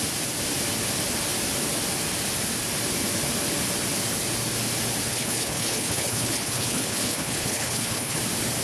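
Steady loud rushing noise of a large fire burning at a steel rolling mill line, heavy in hiss. A low machine hum joins about halfway through.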